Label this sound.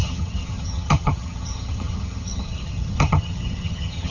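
click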